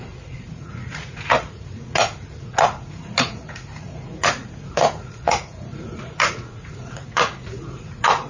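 Fingers poking clear-glue slime spread on a plastic sheet, giving about ten sharp pops and clicks, spaced unevenly half a second to a second apart.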